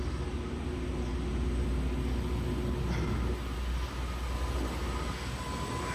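Loram rail grinder train passing: a steady low diesel-engine drone with a held tone, mixed with the noise of its grinding stones working the rails.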